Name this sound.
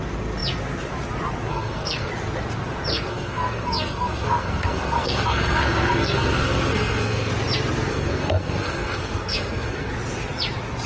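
traffic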